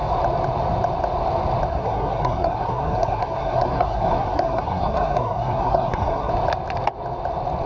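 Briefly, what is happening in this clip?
Steady rush of wind and road noise picked up by a handlebar-mounted action camera on a moving road bike.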